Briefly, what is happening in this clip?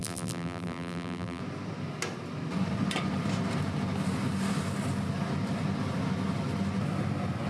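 Ramen-shop kitchen working sounds: a steady low hum of equipment with scattered light clinks and knocks of utensils and dishes.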